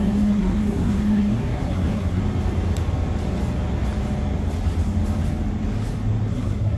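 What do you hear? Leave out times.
Steady low mechanical hum of a building's ventilation system, with a faint tone that drops in and out several times.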